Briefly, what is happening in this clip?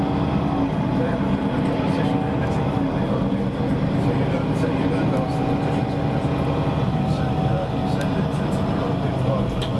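City street sound: a vehicle engine humming steadily, with people's voices mixed in.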